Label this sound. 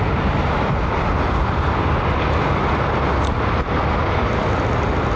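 jet airliner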